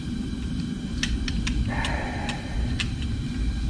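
Light metallic clicks and ticks of pliers and a small coil spring against the steel bracket of a heater control as the spring is squeezed and worked into place, with a brief scrape about two seconds in.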